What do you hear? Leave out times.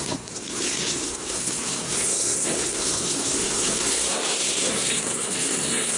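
Water spraying onto loose bare soil.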